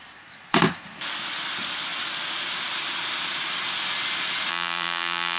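A single computer mouse click about half a second in, press and release close together, followed by faint steady hiss.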